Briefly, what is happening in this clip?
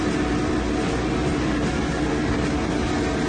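Steady, loud drone of chiller-plant machinery, with a constant hum under it.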